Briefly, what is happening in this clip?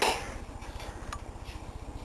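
A dog scrambling about on a couch: soft thumps, scuffs and claw clicks on the cushions.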